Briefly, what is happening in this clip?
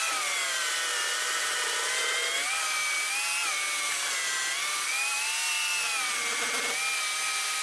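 Oregon CS1500 electric chainsaw cutting through a log.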